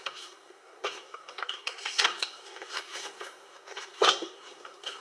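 Wooden spoons, spatulas and a wooden rolling pin knocking and rubbing against one another as they are pushed into a clay utensil crock: a string of irregular light knocks, the loudest a little after four seconds.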